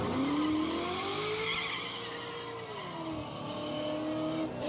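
A G-body drag car and a second car launch together from a standing start at full throttle. The engine note climbs steadily for about three seconds, drops at a gear shift, then climbs again as the cars pull away.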